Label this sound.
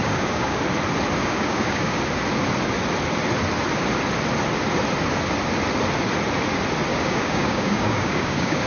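water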